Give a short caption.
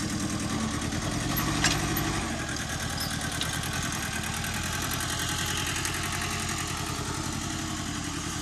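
Small farm tractor's engine running steadily while it pulls a rear tine cultivator through the loosened soil.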